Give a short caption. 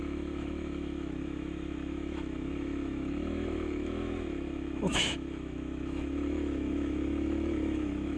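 Motorcycle engine running steadily at low speed, with a few sharp knocks along the way.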